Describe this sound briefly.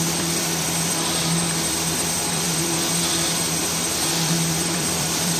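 A vertical CNC router's high-speed spindle whines steadily while its cutter mills grooves into a composite panel, with the dust extraction running.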